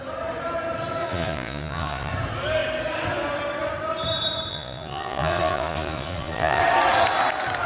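A volleyball rally echoing in a school gymnasium: the ball is struck with sharp slaps while players and spectators shout. The voices swell into a louder burst of cheering about six and a half seconds in, as the point is won.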